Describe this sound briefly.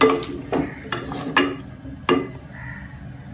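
Wooden spatula stirring pumpkin chunks in an aluminium saucepan, a run of quick scrapes and knocks against the pan.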